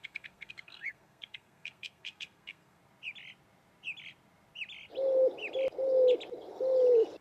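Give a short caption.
Small birds chirping, short calls repeated in quick runs throughout.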